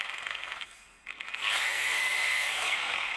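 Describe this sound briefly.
Makita M8701B rotary hammer running free with no bit fitted, switched on in bursts.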